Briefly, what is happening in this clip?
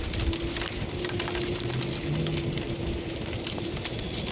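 Outdoor ambience as a thunderstorm approaches: a low steady rumble, a thin high-pitched whine throughout, and scattered faint ticks and clicks.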